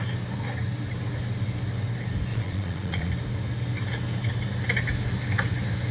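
Steady low hum and hiss of a recorded 911 telephone line, with a few faint clicks.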